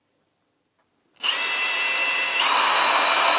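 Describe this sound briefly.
Cordless drill with a countersink bit boring a pilot hole through a plastic strip.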